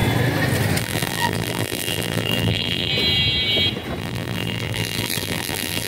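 Busy street traffic ambience. About three seconds in, a high, steady signal tone sounds for about a second, and in the last two seconds there are quick high clicks and rattles.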